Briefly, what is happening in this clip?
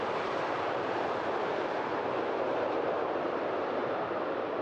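Boeing 787-9 jet engines during landing.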